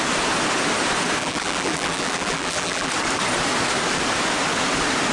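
Steady, even hiss of outdoor forest ambience, with a few sharp clicks: one about one and a half seconds in and three more between two and a half and three and a half seconds in.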